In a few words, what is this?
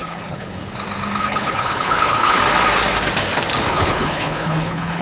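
vehicle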